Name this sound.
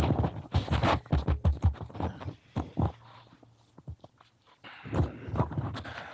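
chairs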